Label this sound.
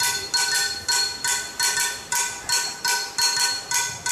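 percussion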